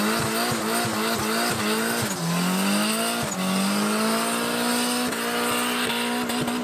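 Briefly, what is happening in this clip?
Honda Civic hatchback doing a burnout: the engine is held high in the revs.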